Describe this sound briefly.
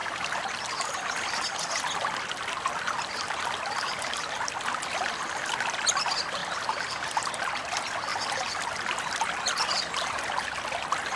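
Shallow river water trickling and bubbling close to the microphone, a steady wash dense with small crackles and splashes.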